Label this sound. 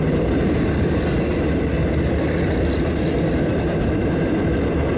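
freight train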